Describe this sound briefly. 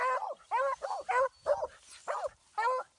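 Hounds giving mouth while trailing a scent: repeated pitched barks come in bursts.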